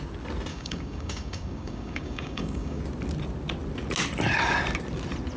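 Phillips screwdriver turning a stiff screw into a car door latch and lock actuator assembly: faint scattered clicks and creaks, then a sharp click about three and a half seconds in followed by a brief rasp. The new screw is tight and needs heavy pressure to keep the Phillips head from stripping.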